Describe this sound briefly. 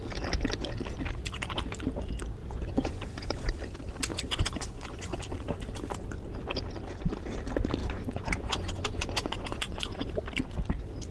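Close-miked eating sounds of steamed momo dumplings and saucy noodles: biting and wet chewing with many small clicking mouth noises.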